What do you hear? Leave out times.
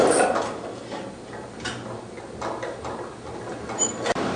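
Automatic golf tee machine working as its tee height is adjusted.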